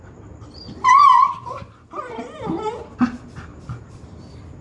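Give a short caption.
A beagle in labour crying out.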